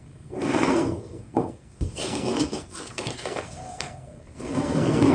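Brown pattern paper rustling and a metal ruler scraping across the paper and table as they are handled, with pen strokes along the ruler. The sound comes in several short stretches of a second or less, with quieter gaps between them.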